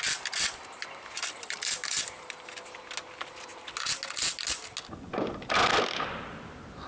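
Irregular metallic clicking and clinking from hand tools and carriage hardware being handled, in quick clusters, then a short burst of hiss about five and a half seconds in.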